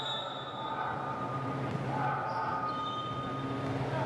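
Basketball shoes squeaking on the indoor court floor as players cut and stop: high squeals, a longer one at the start and a few short ones in the second half, over the steady din of the gym.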